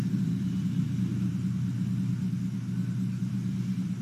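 Steady low hum of background room tone with no speech, level and unchanging.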